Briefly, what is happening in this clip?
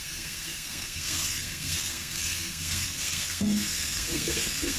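Cold water running at a kitchen tap into a measuring jug.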